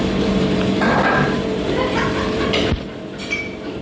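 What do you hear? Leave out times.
Steady background hum with a few short clinks and knocks of tableware.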